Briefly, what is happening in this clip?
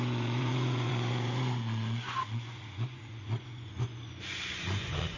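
John Deere 4440's turbocharged six-cylinder diesel working at full load, pulling a tractor-pulling sled.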